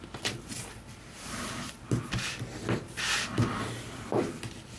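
Cardstock being handled and pressed flat on a table: soft paper rustling with about six sharp little taps spread through it.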